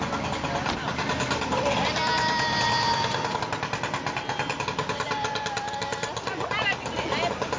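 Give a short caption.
A car engine idling close by, its fast, even pulse steady throughout, with people's voices over it.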